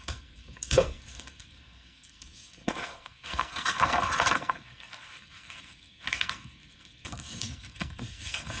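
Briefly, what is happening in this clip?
Sheets of paper being folded and creased by hand: rustling and sliding, with scattered sharp taps.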